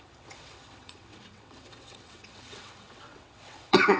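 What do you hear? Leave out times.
A few faint clicks of food and plates being handled.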